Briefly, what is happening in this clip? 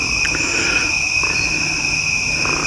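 Steady night chorus of crickets and other insects, a continuous high trilling at two pitches, with a few faint clicks.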